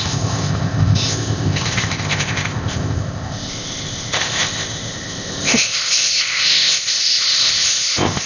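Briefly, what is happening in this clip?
Compressed air hissing from an air blow gun in long blasts, cutting off and restarting several times, as motorcycle front-fork springs and parts are blown clean during a fork oil and oil-seal change.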